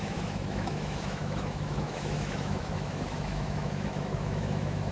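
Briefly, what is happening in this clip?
A small fishing boat's engine running steadily under way, a low even drone that holds constant, with rushing water and wind noise over it.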